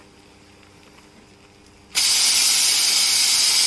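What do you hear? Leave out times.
A low steady hum.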